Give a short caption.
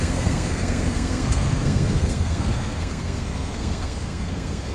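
A motor vehicle's engine running steadily with a low hum, heard over general city street noise.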